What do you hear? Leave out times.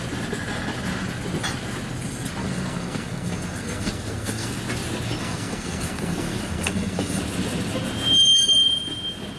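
Freight cars rolling slowly during shunting, with a steady rumble and rattle of wheels on rail.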